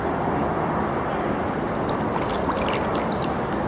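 Gentle lapping and trickling of lake water at the bank as a carp is slipped back in, steady throughout, with a few faint small splashes past the middle.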